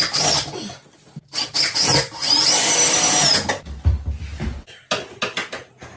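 Cordless drill/driver driving sheet metal screws into a metal light-fixture housing: a few short bursts, then a run of about a second near the middle. Quieter clicks and handling sounds follow.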